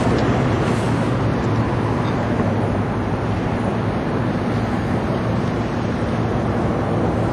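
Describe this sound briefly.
Street traffic going by.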